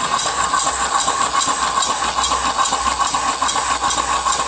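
Small single-cylinder engine converted from a water pump, with a wooden slide valve, running slowly on compressed air. A steady hiss of air with a fast, even clatter.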